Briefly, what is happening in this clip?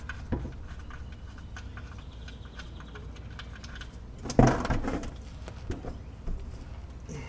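Scattered knocks, clicks and scrapes from a plastic oil drain pan being handled against a car's underside and the oil drain bolt being unscrewed by hand.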